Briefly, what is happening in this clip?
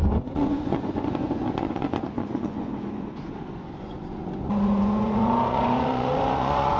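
Stock C7 Corvette ZR1's supercharged V8 under hard acceleration, heard from the open-roof cabin with wind noise. The engine note holds steady.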